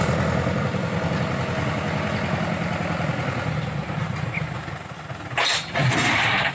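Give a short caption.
Landini farm tractor's diesel engine running under load while it pushes and drags soil with a rear blade, its pitch and loudness rising and falling.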